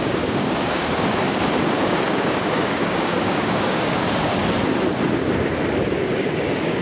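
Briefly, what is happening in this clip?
Rough sea surf breaking and washing over rocks in a continuous rush, with wind buffeting the microphone.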